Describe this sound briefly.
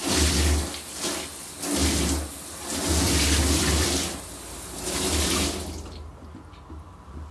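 Shower running.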